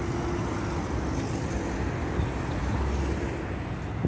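Street traffic: cars driving past on a multi-lane city road, a steady noise of engines and tyres.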